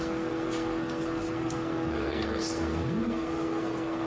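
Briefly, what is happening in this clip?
A steady electrical hum, with faint clicks and rustling as hands fit a metal magnetic knife-rack rail against the wall.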